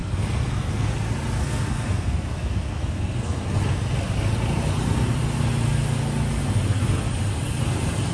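Steady low rumble of street traffic, with motor vehicles passing.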